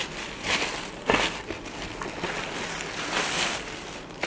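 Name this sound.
plastic bag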